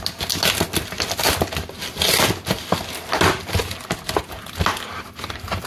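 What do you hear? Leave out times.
Brown paper mailing envelope being handled and opened.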